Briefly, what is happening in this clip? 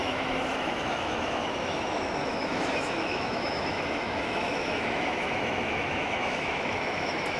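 Electric drive of a 1/14-scale RC tractor whining steadily as it tows a grading box through soil.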